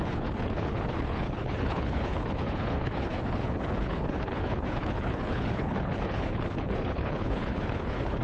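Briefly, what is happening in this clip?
Steady rush of spray and bow wave along the hull of a 60-foot Symbol motor yacht running at speed through choppy water, mixed with wind noise on the microphone.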